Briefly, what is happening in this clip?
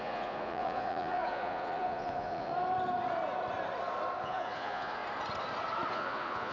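Live indoor basketball play: a basketball bouncing on the hardwood court, with many voices of players and spectators carrying through the hall.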